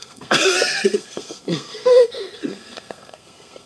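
A person's voice: a loud, harsh cough-like burst about half a second in, then a shorter pitched vocal sound around two seconds in, with no words.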